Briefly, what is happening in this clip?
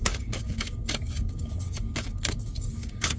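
A deck of oracle cards being shuffled overhand in the hands: a quick, irregular run of light card clicks and flicks, over a low steady hum.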